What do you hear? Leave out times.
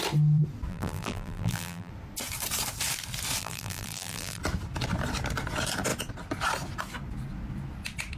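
Hands handling skincare packaging: plastic and paper sachets and a cardboard product box crinkling, clicking and tapping on a tabletop.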